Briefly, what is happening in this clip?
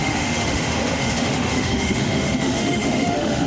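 Electric commuter trains running along a station platform.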